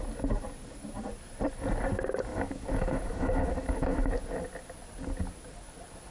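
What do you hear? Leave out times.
Irregular knocks, rattles and scrapes on an underwater camera's housing as it is moved about.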